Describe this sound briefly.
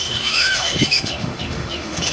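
Many birds chirping in a busy chorus of short, high chirps.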